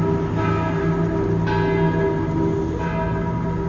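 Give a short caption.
The parish church's bells, cast by Oberascher in 1948, pealing together: several bells tuned c', e', g' and a' swing and strike over and over in overlapping strokes, their tones hanging on between strikes.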